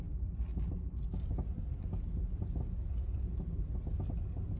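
Repeated clunks from a 2017 Toyota 86's coilover suspension as the car is driven slowly and steered, heard inside the cabin over the low rumble of the engine and tyres. The clunks come at uneven intervals. The owner traces the fault to the coilovers' inverted monotube struts binding.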